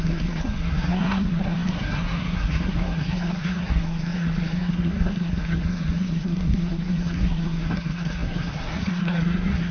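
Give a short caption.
Small boat's outboard motor idling with a steady low hum.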